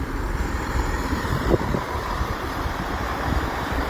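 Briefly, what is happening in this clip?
GWR Turbo diesel multiple unit running past on the station tracks.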